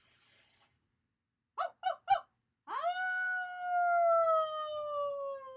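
A woman howling like a wolf as a vocal warm-up: a deep breath in, three short "oh" yips, then one long howl that swoops up and slowly slides down in pitch, pushed from the belly muscles.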